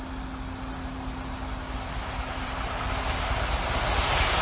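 Approaching train hauled by the LMS Princess Coronation class steam locomotive 46233 Duchess of Sutherland, its rumble growing steadily louder as it nears.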